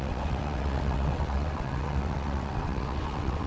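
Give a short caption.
City street traffic passing steadily.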